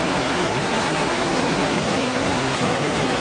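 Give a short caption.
Storm runoff rushing and splashing through a concrete storm-sewer diversion chamber and its pipes as a loud, steady rush of water.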